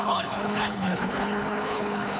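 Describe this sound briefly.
Rally car engine heard from inside the cabin at full stage pace.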